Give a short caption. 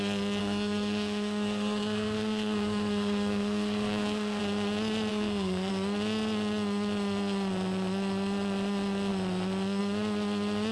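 Multirotor drone's electric motors and propellers humming loudly and steadily close to the onboard camera, the pitch dipping and rising briefly now and then as the motor speeds are adjusted in flight.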